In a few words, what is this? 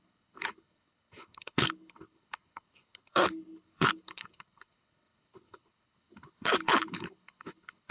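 knocking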